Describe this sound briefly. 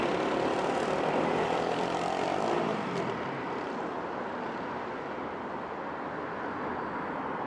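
Road traffic passing on a street.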